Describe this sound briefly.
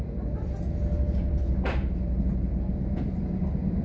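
Passenger train heard from inside the carriage, running along the track with a steady low rumble.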